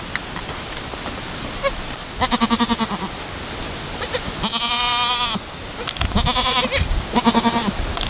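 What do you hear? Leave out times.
Alpine goats bleating: about six bleats.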